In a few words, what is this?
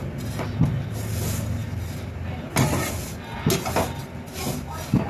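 spatula on pan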